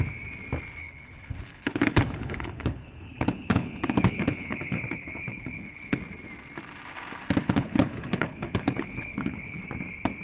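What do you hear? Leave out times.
Aerial fireworks display: a rapid, continuous series of shell bursts, bangs and crackles.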